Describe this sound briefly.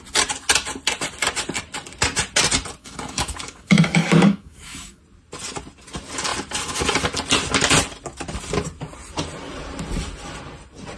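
Cardboard packaging being opened by hand.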